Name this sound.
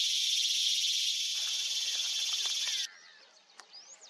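birds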